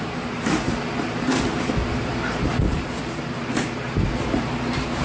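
Knife blade slitting the packing tape along the top of a cardboard shipping box: a string of short scrapes, clicks and knocks against the cardboard, about one a second. A steady low hum runs underneath.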